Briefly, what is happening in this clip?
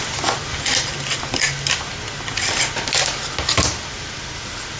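Cardstock being handled and pressed into place on a paper stocking.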